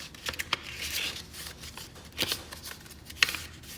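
Pages of a small handmade kraft-paper booklet being flipped and handled: soft paper rustles with a few light taps.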